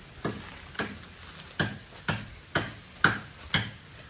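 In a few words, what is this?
taps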